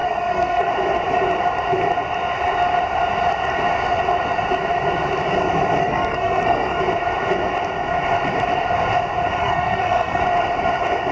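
Keiyo Line commuter train running along the line, heard from inside the passenger car: a steady rolling rumble of wheels on rail with an even hum, unchanging throughout.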